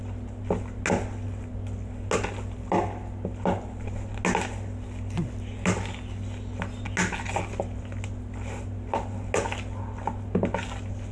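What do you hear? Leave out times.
Utensil knocking against a bowl while minced pork is mixed with its marinade.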